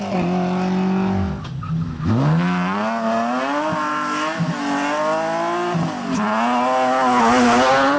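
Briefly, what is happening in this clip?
BMW 3 Series rally cars (E36 and E30) driven flat out one after another, engines revving high with the pitch climbing and dropping again and again through the gear changes.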